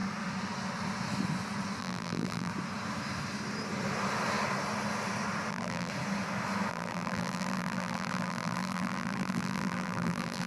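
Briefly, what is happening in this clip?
Farm tractor pulling a grain cart across corn stubble.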